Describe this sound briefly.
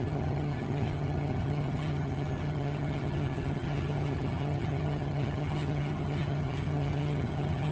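Suzuki DT4 4 hp two-stroke outboard running steadily at full throttle, pushing a 14 ft aluminium jon boat along.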